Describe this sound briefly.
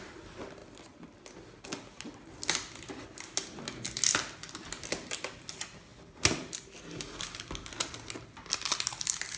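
Unboxing handling noise: a cardboard hard-drive box is knocked and slid against a wooden table and opened, with tearing and rustling of packaging.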